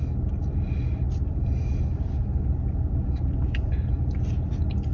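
Steady low rumble of an idling car heard inside the cabin, with a few faint clicks.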